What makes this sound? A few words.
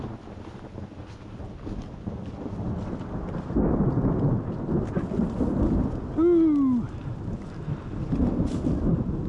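thunderstorm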